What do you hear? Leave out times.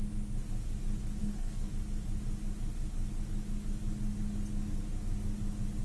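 Car engine idling at a standstill, a steady low rumble heard from inside the cabin.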